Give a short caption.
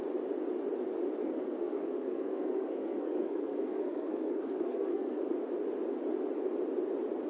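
Electric fan running with a steady, unchanging rushing noise, deeper than a hiss, with no rhythm or breaks.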